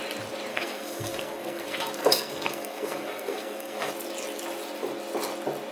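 Small wire whisk stirring thick lemon icing of icing sugar and lemon juice in a bowl: a wet swishing with irregular light clicks of the wires against the bowl, one a little louder about two seconds in. A faint steady hum runs underneath.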